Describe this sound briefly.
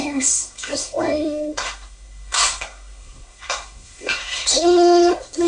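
A child's voice making play sounds, some of them held on a steady pitch.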